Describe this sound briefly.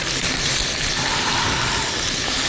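Onion and greens sautéing in oil in a soup pot.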